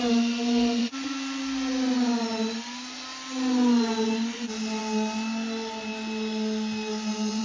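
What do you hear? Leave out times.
Electric concrete vibrator running in freshly poured concrete, a steady high motor hum.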